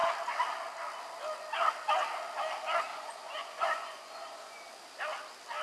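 A pack of rabbit hounds baying in irregular bouts of short, repeated barks, giving tongue as they run a rabbit.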